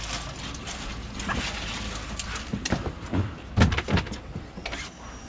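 Scattered knocks, clicks and thuds of fish being handled between a plastic fish tote and a boat's in-deck fish box, with a few louder knocks about four seconds in.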